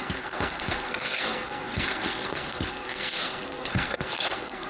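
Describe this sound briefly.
White silicone spatula mixing butter, sugar and tempura flour in a glass bowl.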